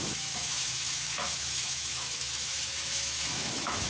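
Cooked rice being stirred into a sizzling tomato mixture in a frying pan: a steady frying sizzle with two short knocks from the stirring.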